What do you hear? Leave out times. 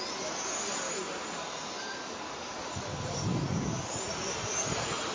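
Electric 1/10-scale RC touring cars with 17.5-turn brushless motors racing on a tarmac circuit. Their motors whine in high-pitched sweeps that rise and fall as the cars accelerate and brake through the corners.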